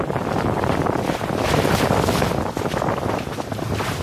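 Wind buffeting the microphone over the rush of water along the hulls of a Hobie Getaway sailing catamaran under way: a steady, gusting noise with no distinct hits.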